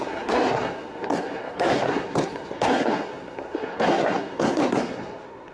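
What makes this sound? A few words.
firework cake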